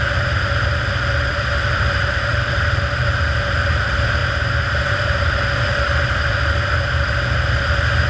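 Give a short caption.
Kitfox IV floatplane's engine and propeller running steadily in level flight, heard from a camera mounted outside the airframe behind the propeller.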